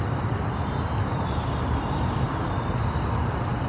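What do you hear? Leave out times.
Insects trilling outdoors: one steady high-pitched note that never breaks, over a low background rumble.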